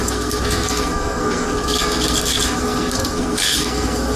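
A sharp Dexter fillet knife slicing through a speckled sea trout's flesh along the spine on a wooden cutting board: a few soft, wet cutting strokes, the clearest about three and a half seconds in. A steady faint hum sits underneath.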